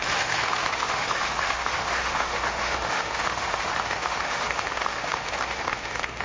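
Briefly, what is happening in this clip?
Large crowd applauding.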